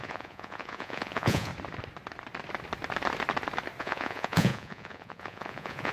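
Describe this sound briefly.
Aerial fireworks display.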